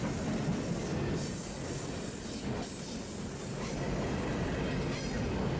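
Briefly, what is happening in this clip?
Union Pacific double-stack container train's loaded well cars rolling past on curved track: a steady rumble and clatter of steel wheels on rail.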